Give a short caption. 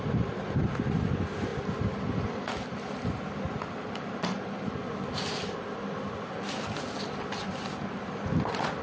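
Cardboard sparkler boxes being handled and shifted by hand: rustling and scraping with a few sharp taps, over a steady background hum.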